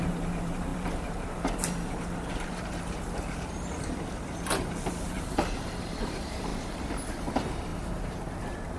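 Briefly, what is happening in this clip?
Passenger train rolling slowly past as it backs in.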